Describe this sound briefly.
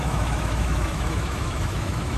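Suzuki Jimny Sierra's 1.3-litre four-cylinder engine idling steadily.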